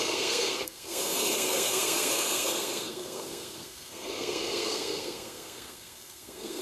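A woman's slow, deep yoga breathing: about four audible breaths of two to three seconds each, with short silent breaks between them.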